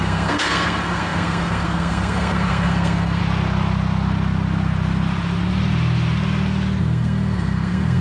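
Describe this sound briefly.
2012 Dodge Charger's 3.6-litre V6 idling steadily through straight-piped dual exhaust, with the resonator and both mufflers deleted and the catalytic converters kept.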